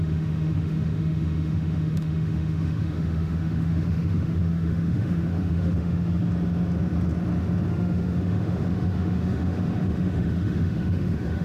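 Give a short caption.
Vehicle engine running while driving, heard from inside the cab with road noise.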